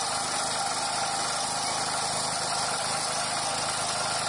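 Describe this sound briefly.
Small single-cylinder petrol engine running steadily, driving an all-in-one grinder that is being fed black soldier fly larvae to mill them into paste.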